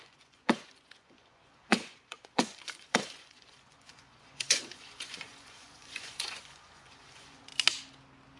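Wood being chopped: five sharp strikes in the first three seconds or so, then quieter cracks and snaps of wood.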